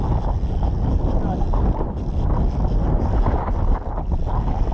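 Wind buffeting the microphone on a fishing boat: a steady, dense low rumble.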